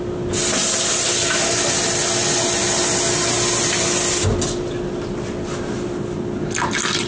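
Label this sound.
pouring water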